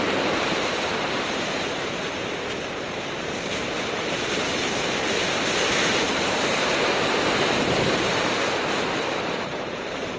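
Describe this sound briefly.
Wind rushing over the microphone of a bicycle's camera during a fast downhill descent: a steady, loud rushing noise.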